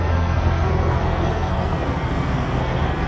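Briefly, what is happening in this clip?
Semi-truck diesel engines running as the rigs roll slowly past.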